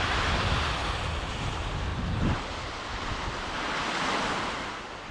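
Small surf breaking and washing up a sandy beach, with wind buffeting the microphone. A single thump about two seconds in.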